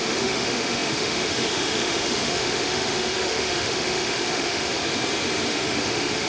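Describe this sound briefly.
Steady rush of air streaming over the canopy of a Speed Astir sailplane, heard inside the cockpit of the engineless glider in flight, with a faint steady high tone running through it.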